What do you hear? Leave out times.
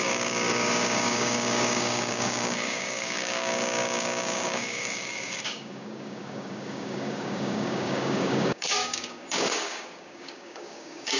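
Electric arc welding on a 5 mm aluminium bracket.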